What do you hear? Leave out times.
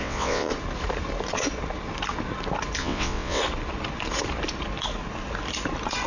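A person eating pork close to the microphone.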